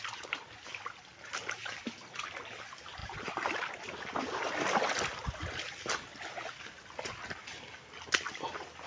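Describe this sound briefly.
Footsteps splashing through shallow muddy water on a forest trail.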